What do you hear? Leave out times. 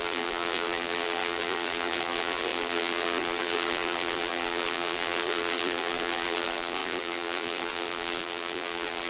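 Small brook running steadily and splashing in a little cascade over stones.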